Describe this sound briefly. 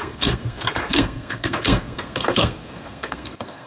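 Crunchy slime being pressed and squeezed by hand, crackling and popping with sharp clicks. It starts as scattered single clicks, thickens into dense crackling after a short pause.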